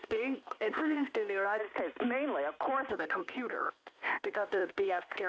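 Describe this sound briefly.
Speech only: a voice talking continuously over a narrow, telephone-quality line, as on a radio call-in broadcast.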